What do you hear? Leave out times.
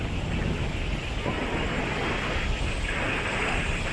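Seaside ambience: wind buffeting the microphone over a steady wash of small waves on a rocky shore.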